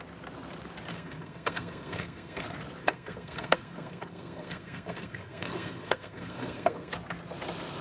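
Scattered sharp metallic clicks, knocks and light rattling of hand tools and loose parts being handled at a car's stripped front end, over a steady low hum.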